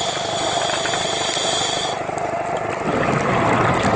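Scuba regulator breathing, heard underwater: a high hiss that stops about two seconds in, then the louder gurgle of exhaled bubbles.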